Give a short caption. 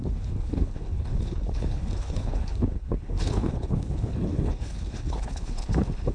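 Downhill mountain bike ridden fast over a rough gravel and dirt trail, heard through the rider's action camera: continuous tyre noise on loose gravel with frequent clattering as the bike rattles over bumps, and wind on the microphone.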